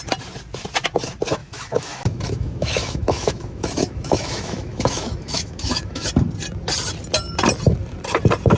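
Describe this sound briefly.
Steel trowel scraping and clinking against a steel tile mold as cement mix is spread and smoothed into it, with frequent sharp scrapes and taps.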